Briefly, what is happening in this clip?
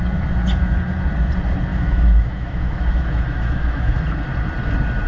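Underwater ambience in a deep diving pool heard through a submerged camera: a steady low rumble with faint steady tones above it and a few small sharp clicks scattered through.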